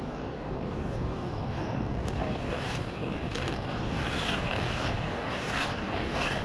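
Wind buffeting the microphone as a steady low rumble, with light splashing and lapping of shallow water that comes through as small scattered crackles from about two seconds in.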